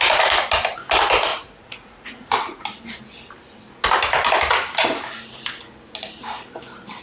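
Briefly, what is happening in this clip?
Typing on a computer keyboard.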